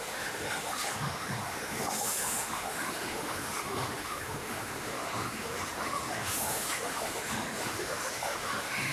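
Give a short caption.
Small stream rushing and splashing down a rock cascade, a steady wash of water.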